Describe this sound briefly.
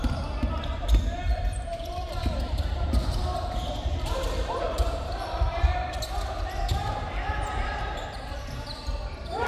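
Basketball being dribbled on a hardwood gym court, its bounces ringing in a large hall, with players' voices calling out throughout.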